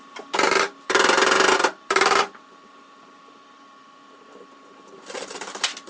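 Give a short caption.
Clicks and knocks of dent-repair tools handled on an aluminium car bonnet during glue-pull dent repair.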